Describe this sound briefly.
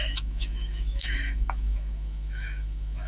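Soft rustling and light taps of a gel printing plate and paper being handled on a craft mat.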